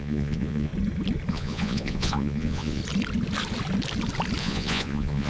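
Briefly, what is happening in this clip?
Water slapping and gurgling against an inflatable boat's hull over a steady low rumble, with scattered short knocks and clicks.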